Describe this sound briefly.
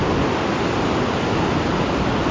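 Ocean waves breaking and washing in, a steady rushing noise with wind on the microphone, switching abruptly several times from one shot to the next.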